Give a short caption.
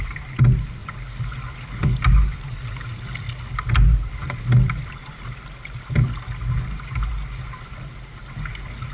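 J/24 sailboat moving through choppy water under sail.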